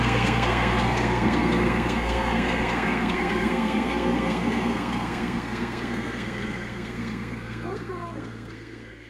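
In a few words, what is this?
reversing alarm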